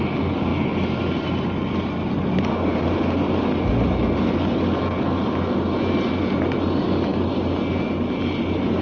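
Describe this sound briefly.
Aircraft engines running: a loud, steady rush of engine noise with no break.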